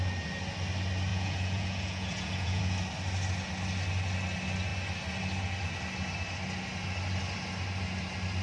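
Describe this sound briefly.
Rice combine harvester engines running steadily as the machines cut the paddy, a continuous low droning hum.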